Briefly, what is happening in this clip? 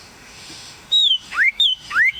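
Male common iora singing.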